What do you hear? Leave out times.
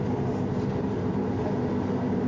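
EA-class electric locomotive running at speed, heard from the cab: a steady hum from the traction equipment over the rolling noise of wheels on rail, with some light clicks.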